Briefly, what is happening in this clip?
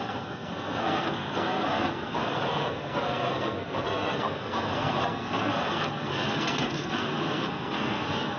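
Automatic tunnel car wash heard from inside the car: a steady rush of water spray over the body and glass.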